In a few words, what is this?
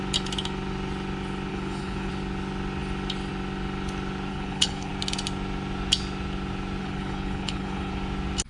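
machine hum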